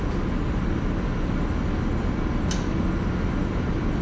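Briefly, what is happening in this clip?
Steady low drone of a ship's running machinery with faint steady whining tones over it. A couple of light clicks come from a small screwdriver on the screws of the detector's metal casing.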